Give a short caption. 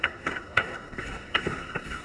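K&N oil filter being spun by hand onto its threaded mount, with irregular small clicks and scrapes from the metal canister and threads.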